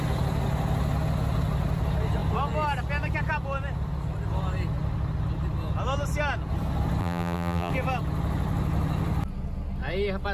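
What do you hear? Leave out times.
Heavy truck diesel engine idling, a steady low rumble, with people talking in the background.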